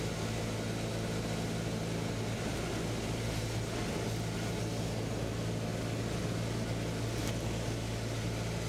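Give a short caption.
Cessna 172's piston engine and propeller droning steadily, heard from inside the cabin on final approach to land.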